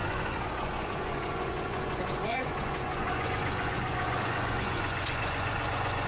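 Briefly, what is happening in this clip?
Off-road vehicle engines running at low speed, with indistinct voices; the engine note changes in steps as throttle varies.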